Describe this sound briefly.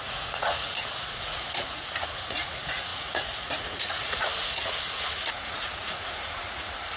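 Minced meat frying in a steel wok, sizzling steadily, while a metal spatula scrapes and clacks against the pan.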